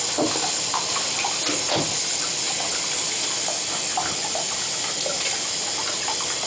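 Bathtub tap running steadily into a tub, with a few small splashes and knocks as a wet puppy is held and washed in the shallow water.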